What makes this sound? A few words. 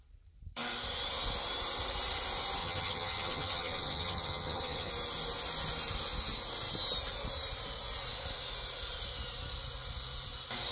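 circular saw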